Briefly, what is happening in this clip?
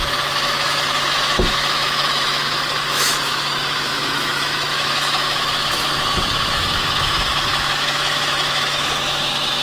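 Small electric motor of a homemade peanut butter and jelly gun running steadily as it pumps peanut butter and jelly out of its nozzle.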